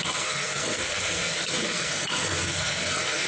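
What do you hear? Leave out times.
Potato cubes and chickpeas sizzling in hot mustard oil in a pressure cooker while a steel spoon stirs them in. There is a steady frying hiss, with a few sharp clicks of the spoon against the pot.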